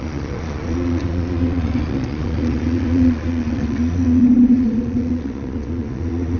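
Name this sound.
cat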